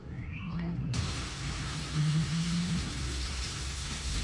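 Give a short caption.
Aerosol can of brake cleaner spraying onto a truck's front wheel hub with a steady hiss.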